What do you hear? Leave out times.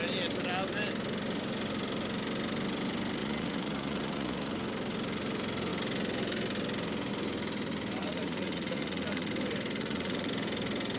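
Riding lawn mower engine running steadily as it mows through long grass.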